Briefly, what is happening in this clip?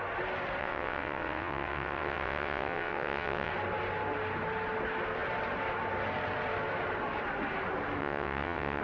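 A steady engine roar with a low hum and faint tones drifting slowly up and down in pitch.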